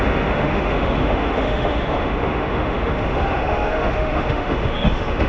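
Passenger coaches of an express train rolling past at speed, a steady rumble of wheels on the track that eases a little, with a few sharp clacks of wheels over rail joints near the end.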